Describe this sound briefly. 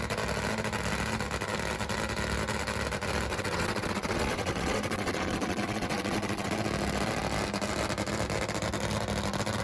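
Nitro-burning Top Fuel drag motorcycle engine fired up.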